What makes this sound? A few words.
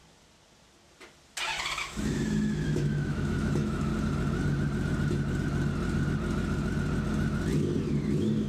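motorcycle engine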